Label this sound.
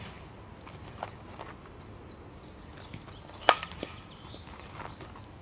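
softball bat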